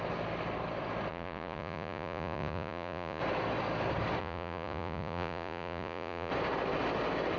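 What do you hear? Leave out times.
Claas Arion 410 tractor's four-cylinder diesel engine working steadily under load as it pulls a reversible plough through the ground.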